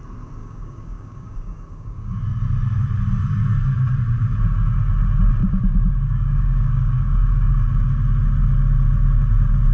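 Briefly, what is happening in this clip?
Snowmobile engine running on the move, its pitch rising and falling with the throttle.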